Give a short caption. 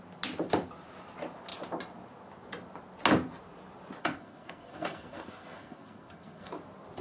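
Irregular clicks and knocks of parts being handled against the bare sheet-metal inner frame of a Ford Transit van's sliding door.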